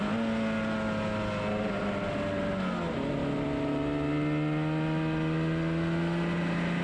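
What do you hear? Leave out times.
Yamaha RD350 two-stroke parallel-twin engine in a Cagiva Mito motorcycle at racing speed, its pitch climbing steadily under throttle and dropping at each gear change.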